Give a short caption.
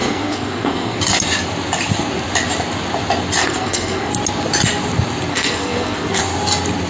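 Metal spoon scraping and tapping inside a steel mixer-grinder jar as ground masala paste is scooped out into a pot. Light scrapes and clicks.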